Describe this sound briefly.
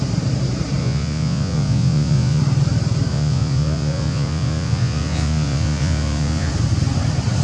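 Steady outdoor background noise: a low, engine-like rumble with indistinct voices.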